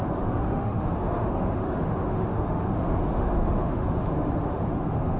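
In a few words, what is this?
ship engine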